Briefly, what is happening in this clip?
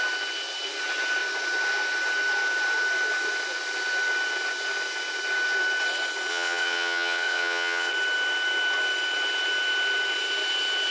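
CNC door router spindle cutting the lock hole in a wooden door: a steady high whine over a continuous machining noise.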